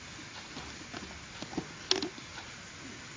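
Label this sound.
band loom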